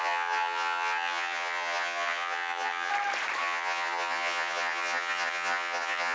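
Audience applauding steadily, with a few voices calling out over the clapping in the first half.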